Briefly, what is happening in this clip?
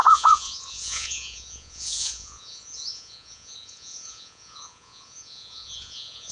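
Zebra dove (perkutut) cooing.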